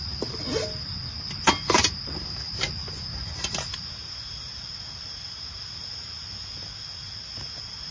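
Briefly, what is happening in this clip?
Insects trilling steadily on one high pitch.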